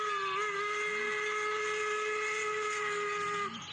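Steam locomotive whistle blowing one long, steady chord-like blast, with a slight dip in pitch about half a second in, cutting off near the end.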